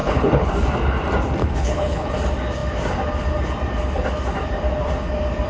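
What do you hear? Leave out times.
Train running on the track, heard from aboard.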